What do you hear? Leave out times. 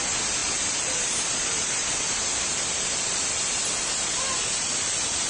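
Aluminium stovetop pressure cooker whistling: its weighted whistle vents steam in a loud, steady hiss. This is one of the whistles that are counted to time the pressure cooking.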